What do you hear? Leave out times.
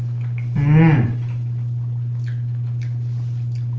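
A person chewing a mouthful of chicken biryani, with faint soft mouth clicks, over a steady low hum.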